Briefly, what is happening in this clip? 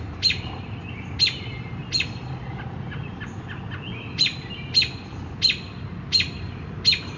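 American robin calling.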